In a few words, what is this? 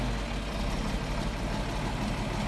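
tractor engine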